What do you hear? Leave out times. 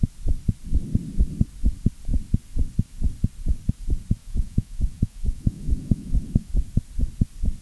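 A human heart beating fast, its valves heard opening and closing quickly as an even, rapid run of low, muffled knocks.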